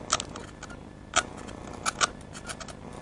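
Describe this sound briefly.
Thin fruit-crate wood being handled and slid over a tabletop scattered with wood shavings: faint scraping with a few sharp clicks and taps.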